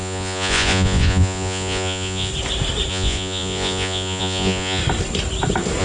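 Hands pressing and working a thick coil of wet clay onto the wall of a large coil-built jar, with a few dull thuds about half a second in and soft knocks after. Birds chirp faintly in the background.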